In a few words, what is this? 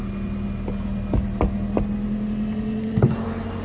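snow broom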